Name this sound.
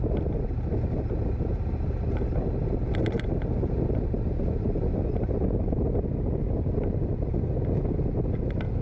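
motorcycle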